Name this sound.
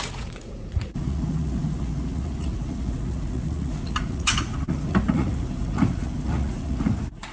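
cookware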